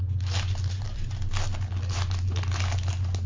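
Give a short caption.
Foil wrapper of a pack of 2011 Panini Crown Royal football cards being torn open and crinkled by hand: an irregular run of crackling tears and crumples.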